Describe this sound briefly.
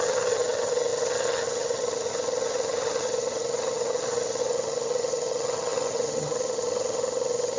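Airbrush spraying paint.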